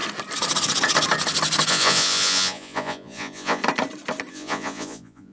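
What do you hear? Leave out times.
Small brush scrubbing a black plastic water-filter part in soapy water.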